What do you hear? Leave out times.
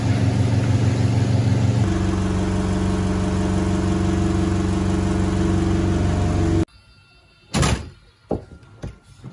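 Samsung SWT50B1 twin-tub washing machine's wash motor running, its pulsator churning soapy water with a steady hum.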